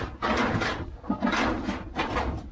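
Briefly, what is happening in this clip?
Wood cooking fire burning under a pot in a block fogón.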